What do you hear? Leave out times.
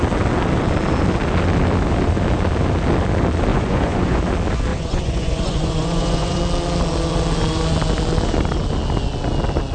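Multirotor drone's propellers running, with wind rushing over the onboard camera's microphone.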